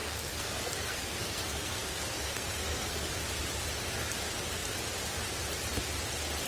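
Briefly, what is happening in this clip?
Heavy rain pouring steadily, a dense even hiss of drops on wet pavement and foliage.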